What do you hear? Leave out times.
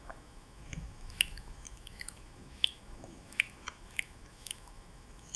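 ASMR mouth sounds close to the microphone.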